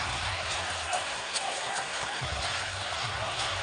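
Arena crowd noise with a basketball being dribbled on the hardwood court, its bounces heard as short thuds over the crowd.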